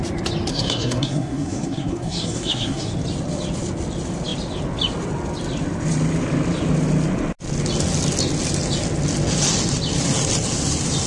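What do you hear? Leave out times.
Small birds chirping: many short, scattered calls over a faint steady low hum.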